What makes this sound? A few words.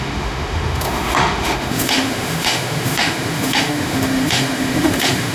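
knocking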